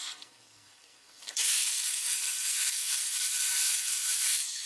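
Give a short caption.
Circular saw, mounted upside down in a homemade sliding jig, running and taking a shallow planing skim across the painted end-grain face of a log round: a steady high whine over the rasp of the cut.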